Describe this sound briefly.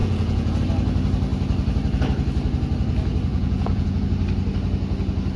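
Diesel engine of a parked combine harvester idling, a steady low rhythmic chug.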